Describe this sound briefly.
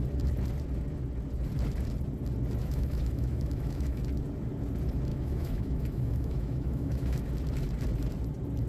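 Suzuki Karimun hatchback's engine and road noise heard from inside the cabin while driving, a steady low drone.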